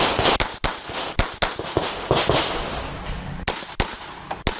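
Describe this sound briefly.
Semi-automatic pistol fired in quick strings of shots, with short pauses between strings. Each crack trails off in an echo.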